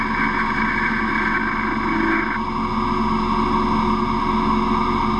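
Metal lathe running while a boring bar cuts the bore of a spinning aluminium workpiece: a steady mechanical whine made of several tones, with its highest tone dropping away about two and a half seconds in.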